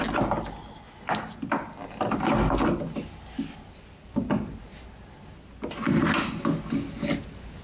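Plastic clicks, knocks and rattles of a VW Polo's exterior door handle being pulled out and worked free of the door, coming in several bursts, the loudest about two and a half seconds in and another run near the end.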